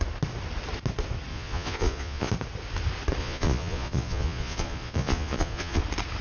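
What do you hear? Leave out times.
Aerial fireworks display.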